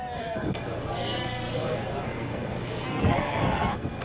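Sheep bleating several times in a crowded livestock market, over the background chatter of people.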